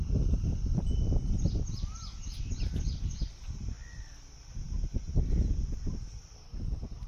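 Small birds chirping in quick runs of short, high repeated notes, with an occasional short rising-and-falling call, over a loud, uneven low rumble.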